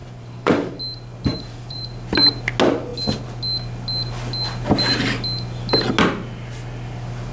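Handheld pinless moisture meter beeping in a quick run of short high beeps, a little over two a second, as it takes readings of about 35% moisture on the wood. A few sharp knocks come from the meter being pressed onto and set down on the wooden boards and bench.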